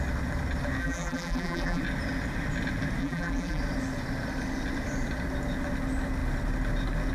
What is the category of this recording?
Soundscapes > Nature